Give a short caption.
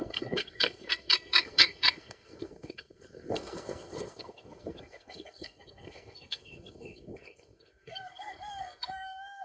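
Helmeted guinea fowl calling.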